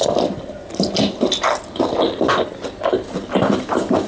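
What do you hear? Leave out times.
Close-miked chewing and mouth sounds of someone eating fried flat rice noodles, with irregular soft clicks and scrapes of a metal spoon and fork in a styrofoam food box.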